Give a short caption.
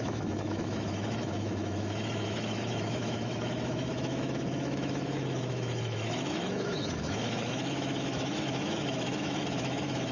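Off-road vehicle engine running while driving over sand dunes, its pitch rising and falling with the throttle.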